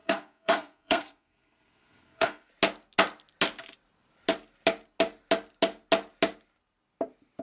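A hammer repeatedly striking a small plastic pocket calculator, about fifteen sharp blows in bursts: three, then four, then a quicker run of seven at about three a second, and one last blow near the end. The blows break the calculator's plastic case apart.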